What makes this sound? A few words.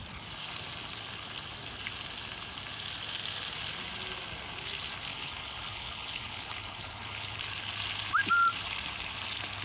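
frying meat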